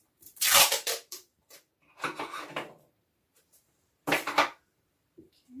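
Sticky tape pulled off the roll in three short, loud crackling strips, about a second apart.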